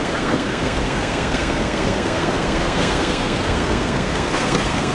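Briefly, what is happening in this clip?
Boat engines running over wind and surf, with a steady low hum and wavering engine tones.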